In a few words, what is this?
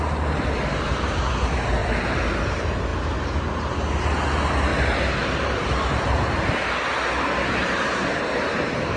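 road traffic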